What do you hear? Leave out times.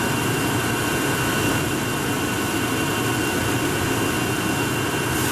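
Rubber-tyred Plane Train automated people mover running steadily through a concrete tunnel, heard from inside the car: an even low rumble with a faint steady whine above it.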